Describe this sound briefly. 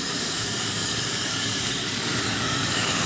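Handheld gas brazing torch burning with a steady hiss while heating a copper pipe joint. The sound changes abruptly in tone a few times.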